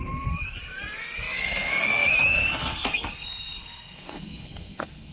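Electric motor and propeller of a foam RC model plane whining and rising steadily in pitch as the throttle is opened. A sharp click comes about three seconds in, after which the whine holds at a steady pitch.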